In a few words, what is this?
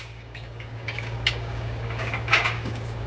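handling scrap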